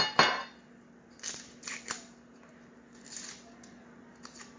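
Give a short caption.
Garlic cloves being separated and peeled, with a kitchen knife clicking and tapping on a cutting board.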